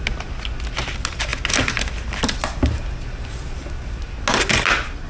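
Dry-erase markers being handled and swapped at a whiteboard: light clicks and rustles, with two sharper clicks near the end.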